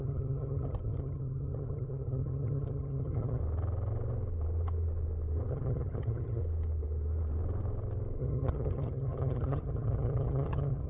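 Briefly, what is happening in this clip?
Honda CRF1000 Africa Twin motorcycle riding a rough dirt track: its parallel-twin engine running with a deep, shifting rumble, mixed with wind on the microphone and scattered sharp clicks and knocks.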